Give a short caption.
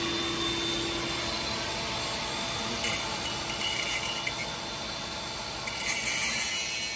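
Angle grinder with a thin cut-off disc cutting through the ends of steel wheel studs on a truck's rear hub, over the steady hum of a shop vac held at the cut to catch the sparks.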